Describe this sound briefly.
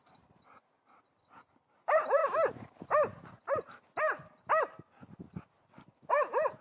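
A dog barking repeatedly in short, high-pitched barks. The barks come in three runs.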